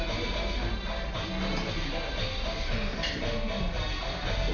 中華人民共和國上海黃浦區 - In the restaurant
from Laoximen Station to South Xizang Road Station, Binaural recordings, Zoom H6+ Soundman OKM II